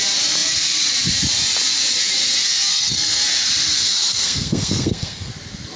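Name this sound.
hiss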